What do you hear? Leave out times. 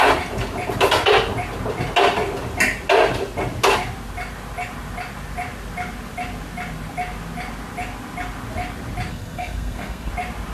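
Bosch Serie 8 front-loading washing machine tumbling its load.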